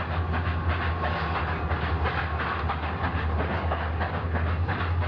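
Steam locomotive hauling a train, working hard, with a steady rapid beat of exhaust and running gear over a low rumble.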